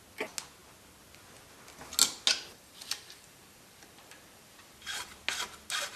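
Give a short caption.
Bike-workshop handling sounds: metal parts clicking and clinking and a shift cable rubbing as a Shimano Deore XT rear derailleur is fitted and its cable threaded through. Scattered short clicks and scrapes throughout.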